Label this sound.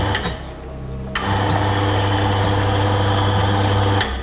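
jackhammer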